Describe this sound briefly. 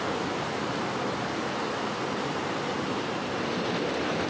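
Mountain stream rushing and splashing over rocks, a steady roar of water.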